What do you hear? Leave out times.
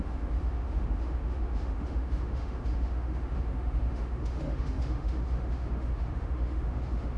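A steady low rumble and hum, like noise on an open broadcast line.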